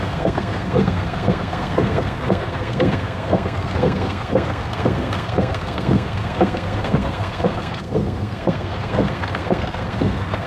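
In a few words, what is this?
rain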